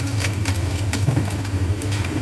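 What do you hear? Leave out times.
Rava uttapam batter cooking on a hot tawa: irregular small crackles and pops over a steady low hum.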